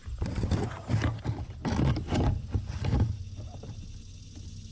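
A run of irregular thumps and knocks on a bass boat's deck for about three seconds, then a quieter, steady low rumble.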